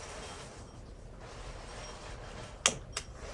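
Mostly near silence. About two and a half seconds in come two short, sharp clicks a fraction of a second apart, then a few fainter ticks, as a piece of heat-resistant tape is pulled and torn off a hand-held tape dispenser.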